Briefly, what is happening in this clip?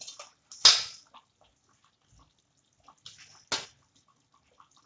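Fried surmai fish pieces set one by one into simmering curry gravy in a pan: wet plops and splashes.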